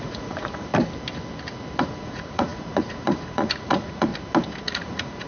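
Ratchet wrench on an alternator mounting bolt, giving about ten sharp metallic clicks at uneven intervals as the bolt is loosened.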